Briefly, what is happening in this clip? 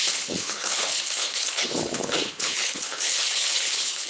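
Pry bar crunching and scraping through the old windshield's glue bead, in irregular gritty strokes with crackling clicks as it cuts its way along.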